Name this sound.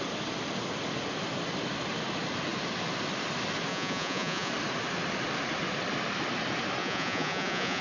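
stream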